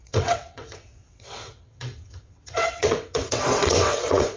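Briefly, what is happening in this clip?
Plastic hair-dryer parts and small tools handled on a wooden table.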